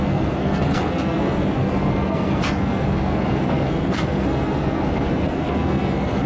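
Steady rushing air and low hum of a Boeing 777-300ER's cabin, with a few sharp clicks about one, two and a half and four seconds in.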